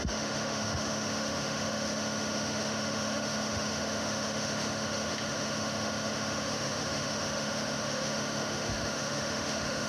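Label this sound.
welder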